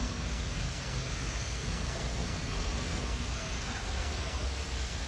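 Artificial rain shower pouring onto a pool and foliage: a steady, dense hiss of falling and splashing water.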